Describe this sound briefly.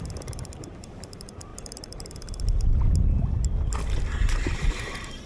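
Wind buffeting the microphone.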